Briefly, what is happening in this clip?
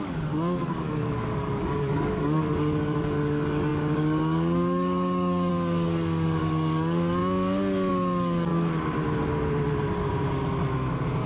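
Arctic Cat M8 snowmobile's 800 cc two-stroke twin running at a steady cruising pitch, rising and falling with the throttle.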